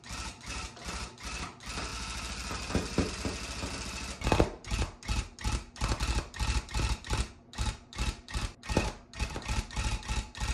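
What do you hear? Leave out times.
Electric cut-pile tufting gun running as it punches yarn into the stretched canvas.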